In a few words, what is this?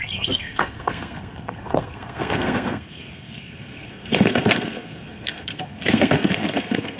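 turkey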